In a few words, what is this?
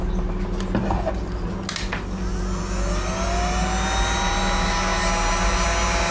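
heat gun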